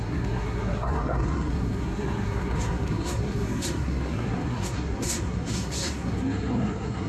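Steady low rumble of distant road traffic. A brief louder pitched sound comes about a second in, and a few sharp high clicks fall in the middle.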